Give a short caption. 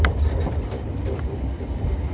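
Narrow-gauge electric railcar running along the track, heard from inside the carriage as a steady low rumble.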